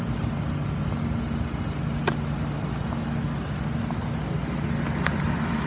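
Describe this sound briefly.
2013 Ford F-450 truck engine idling steadily.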